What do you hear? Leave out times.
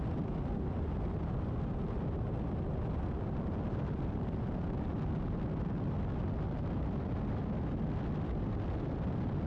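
Unlimited hydroplane's Lycoming T55 turbine engine running at race speed, a steady, loud, unbroken rush of engine and wind noise over the onboard microphone.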